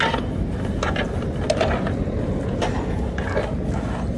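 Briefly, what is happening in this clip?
Customs cable being threaded through the metal eyelets and buckles along a curtainsider trailer's curtain: irregular metallic clicks and rattles of the cable and rings being handled, over a steady low rumble.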